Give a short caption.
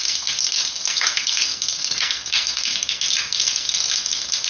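Shower water spraying and splattering in a tiled shower.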